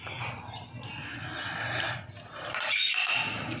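Spoon stirring a creamy vegetable filling in a glass bowl: soft mixing at first, then a quick run of sharp clinks of the spoon against the glass about three seconds in.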